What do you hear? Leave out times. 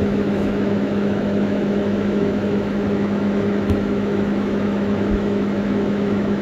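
Steady electrical hum with a low tone and hiss, as from a running appliance in the room, with a few faint short taps along the way.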